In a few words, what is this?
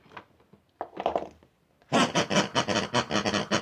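pig grunting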